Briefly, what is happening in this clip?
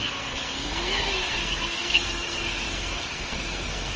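Atomik Barbwire RC speedboat running fast on the water, its motor giving a thin whine over a high hiss.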